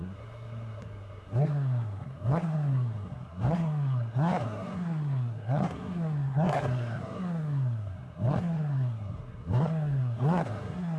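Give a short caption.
Mercedes-Benz W207 E500 V8 through a MEC Design stainless steel aftermarket exhaust (Daytona sound version, the quieter one), revved while standing still. It idles briefly.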